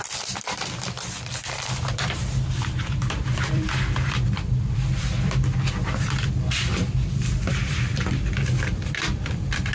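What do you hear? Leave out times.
Hands handling a CD album's packaging: irregular clicks and scrapes from the plastic disc tray and cardboard digipak.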